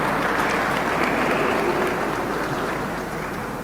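Audience applauding, the clapping fading away gradually over the seconds.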